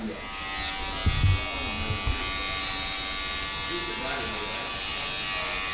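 Handheld electric beard trimmer switched on and buzzing steadily as it is worked into a thick full beard.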